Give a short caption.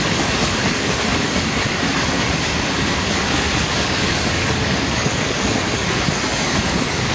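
Freight cars of a mixed freight train rolling past: a steady rumble and clatter of steel wheels on rail.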